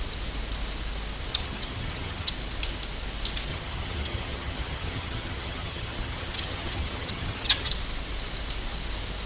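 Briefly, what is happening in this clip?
A dozen or so faint, irregularly spaced computer mouse clicks over near silence and a low steady hum.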